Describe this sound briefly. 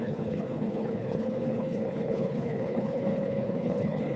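Pesa tram running, heard from inside the passenger cabin: a steady rolling rumble with a faint motor whine that slowly rises in pitch as it picks up speed.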